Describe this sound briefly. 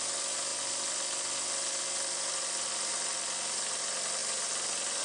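Model vertical double-acting steam engine running steadily, driving a small dynamo by belt, with a continuous hiss. A faint tone in the running sound wanders slightly as the engine's speed is varied a little.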